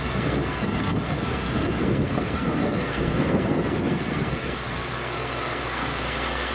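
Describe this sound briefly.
Steady low rumble and hiss of background ambience with a faint, constant low hum, and no distinct events.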